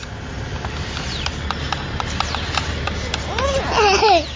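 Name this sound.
RC car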